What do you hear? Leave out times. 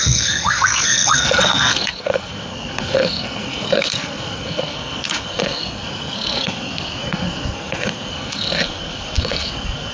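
Night chorus of frogs calling rapidly and rhythmically.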